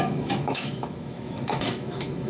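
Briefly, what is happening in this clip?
Long steel spoon stirring jaggery syrup into roasted pearl millet flour in a white bowl. It scrapes steadily, with a handful of sharp clinks of metal against the bowl.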